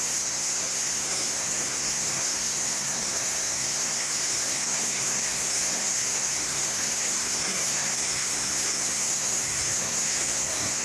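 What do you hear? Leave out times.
Steady rush of a rocky mountain stream and waterfall, an even, unbroken noise with a strong high hiss.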